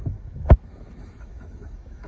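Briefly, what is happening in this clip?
Low rumble with scattered small clicks and knocks.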